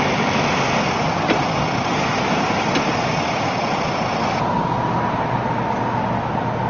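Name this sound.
pickup engine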